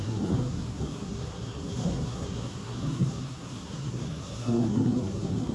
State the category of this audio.
Sound effects > Natural elements and explosions